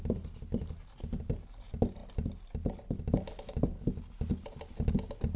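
Irregular light taps and knocks of writing or drawing on a board, several a second.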